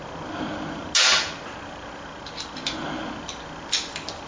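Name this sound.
ratchet wrench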